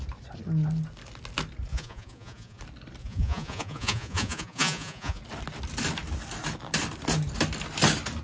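Paper crinkling and a knife scraping as a rack of grilled ribs is cut apart on a paper sheet: a run of short crackling rustles, busiest in the second half.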